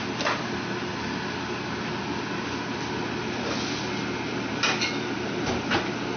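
Metal carving knife and fork clinking three times against the foil roasting pan, then two more clinks of kitchenware near the end, over a steady background hum.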